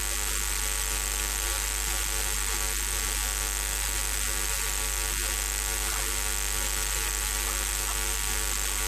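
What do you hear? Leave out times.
Steady electrical mains hum and buzz with background hiss, a constant drone of many evenly spaced overtones that does not change.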